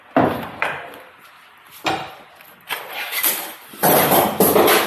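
Sharp knocks and clatter from sheet metal and tools being handled, about eight irregular hits, bunched closest together near the end.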